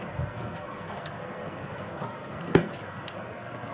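Scissors cutting through cotton fabric: a series of short snips and blade clicks, the sharpest a little under three seconds in.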